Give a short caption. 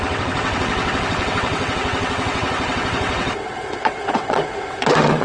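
Honda Ruckus 49cc scooter engine being cranked on its electric starter off a large jump battery, in two long runs: a short one.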